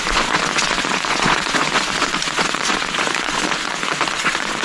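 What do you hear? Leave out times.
Steady rain falling, with a thick wash of many individual close drops. A few soft low bumps come through now and then.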